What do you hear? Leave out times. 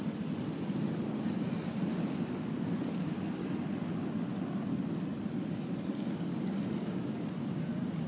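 Steady low rumble of motorcycle engines running in the surrounding rally traffic.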